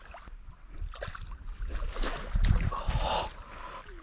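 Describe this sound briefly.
Water splashing in a shallow lagoon, in irregular surges, with gusts of wind buffeting the microphone.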